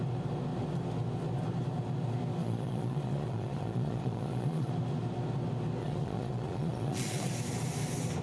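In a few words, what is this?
electric train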